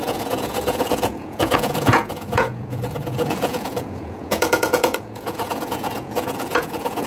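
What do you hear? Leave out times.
Food being grated on a flat metal hand grater: a long run of quick, repeated scraping strokes.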